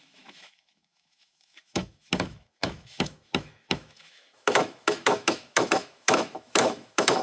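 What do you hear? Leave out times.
Claw hammers nailing wooden boards onto a wooden sled frame.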